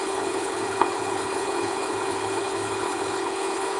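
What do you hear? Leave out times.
Grain-unloading machinery runs with a steady, muffled hum on one constant tone while shelled corn drains out of a gravity wagon into the bin. A few sharp ticks sound.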